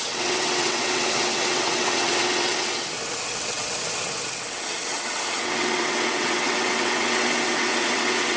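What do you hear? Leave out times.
Bench belt sander running, with a mahogany block pressed against the moving belt to sand a curve down to a traced line.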